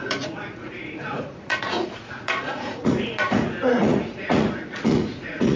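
A cooking utensil knocking and scraping against a large wok full of laing while it is stirred, about ten sharp clanks at uneven intervals.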